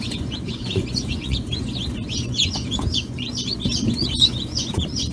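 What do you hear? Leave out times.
A brooder full of newly hatched chicks peeping constantly, many short high cheeps overlapping, over a low steady hum.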